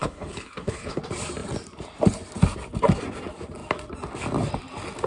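Scissors cutting into a cardboard shipping box and its packing tape: a string of irregular snips and clicks with light scraping between them.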